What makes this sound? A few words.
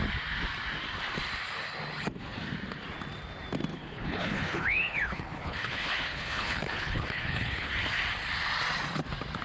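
inline skates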